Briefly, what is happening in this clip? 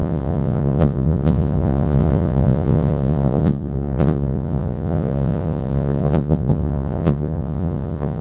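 Aerial fireworks shells bursting in a display.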